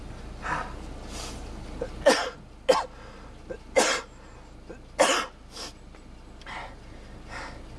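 A man coughing repeatedly in short, hard bursts, about a dozen over ten seconds, some in quick pairs: a rider's cough straight after an all-out hill-climb effort.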